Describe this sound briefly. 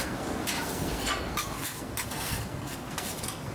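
Metal spatula scraping and clacking on a hot flat-iron griddle, in short irregular strokes, over a steady sizzle of okonomiyaki frying.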